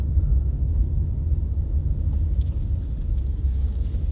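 Steady low rumble of a car rolling slowly along a paved road, heard from inside the cabin.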